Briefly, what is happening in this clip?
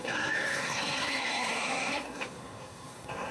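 Battery-powered ride-on toy truck's small electric motor and gearbox whining as it drives.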